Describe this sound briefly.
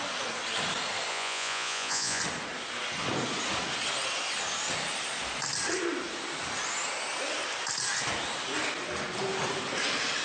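2WD RC buggies racing on an indoor track, their motors whining up and down in pitch as they accelerate and slow, with scattered knocks from landings and impacts. Indistinct voices sound underneath.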